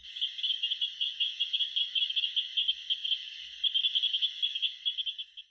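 Southern cricket frogs calling: a fast run of high, sharp clicks, dense and overlapping, with a faint steady high hum behind them. The clicking stops abruptly near the end.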